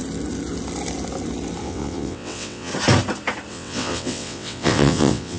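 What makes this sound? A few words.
blender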